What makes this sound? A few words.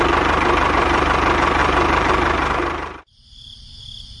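tractor engine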